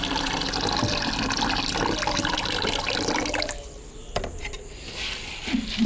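Water pouring from a bowl of soaked urad dal into a plastic tub of water as the rinse water carrying the loosened husks is drained off. The pour stops about three and a half seconds in, leaving a few drips and small splashes.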